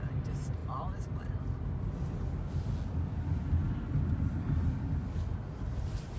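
Steady low road rumble heard inside the cabin of a car driving along, the tyre and engine noise of the moving vehicle.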